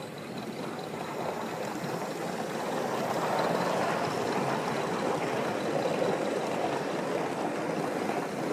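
Gauge 1 live-steam model locomotive hauling its train of wagons and carriages past close by: a steady rushing of steam and wheels on rail that grows louder from about one and a half seconds in as the train draws level.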